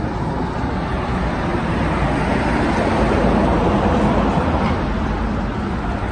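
Steady road traffic noise of a city street, a dull rumble that swells a little in the middle.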